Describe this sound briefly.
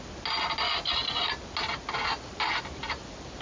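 Thread and fingers rubbing on a small antique sewing machine while it is being threaded: several short, soft scratching rubs with quiet between them.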